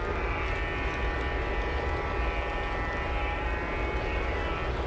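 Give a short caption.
O scale model train running on three-rail track, heard from a camera riding on the train: a steady rumble of wheels and motor with a wavering whine over it.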